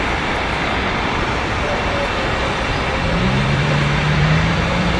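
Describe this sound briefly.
Steady outdoor traffic noise from a city street, with faint voices now and then.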